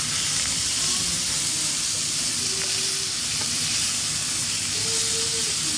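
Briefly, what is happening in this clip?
Marinated meat fillets frying in a hot stone-coated grill pan, a steady sizzle as they are turned over with tongs.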